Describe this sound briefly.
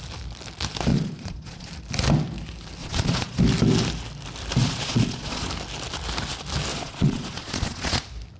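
Packaging being handled and opened: plastic wrap crinkling and tearing, with repeated thunks and knocks as the box and parts are moved and set down.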